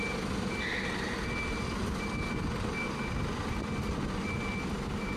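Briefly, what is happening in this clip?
A single-deck bus backing out of its stand, its reversing alarm giving a steady series of short, evenly spaced high beeps over the engine running.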